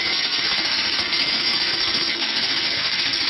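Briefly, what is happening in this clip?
Two white domestic ducks dabbling in a plastic tub of water and chopped vegetables, their bills rapidly slurping and chattering through the water in a loud, steady rattle.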